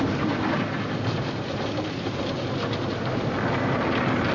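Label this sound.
vehicle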